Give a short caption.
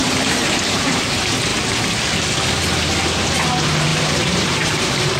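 Running water splashing steadily, an even rushing hiss with no pauses.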